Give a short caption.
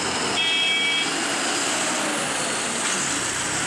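Heavy loaded lorry's diesel engine running as it crawls round a hairpin bend, amid steady road and traffic noise.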